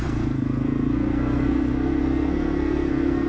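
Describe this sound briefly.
Yamaha TW200's single-cylinder four-stroke engine running under way at a steady, even engine speed as the bike rides along a dirt trail.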